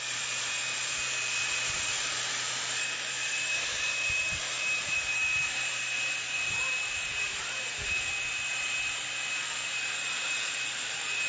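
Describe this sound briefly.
LG A9 cordless stick vacuum running steadily with a high-pitched whine while its crevice nozzle sucks dirt off a tiled floor.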